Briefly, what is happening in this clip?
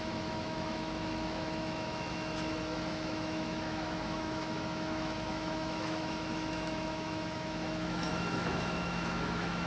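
Steady mechanical drone of a running engine, with several held tones over an even rushing noise.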